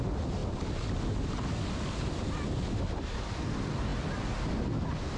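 Steady rush of water with splashing close to the camera as a person swims in a river pool, with wind rumbling on the microphone.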